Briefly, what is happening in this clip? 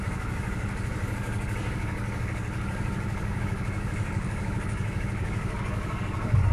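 Small engine of a track ride car idling steadily.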